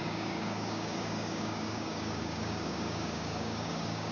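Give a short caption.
Diesel engine of a Plasser 09-32 CSM track tamping machine running steadily with a low hum.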